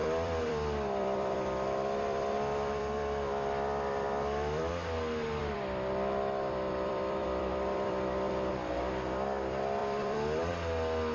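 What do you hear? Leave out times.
Mini jet boat engine running steadily.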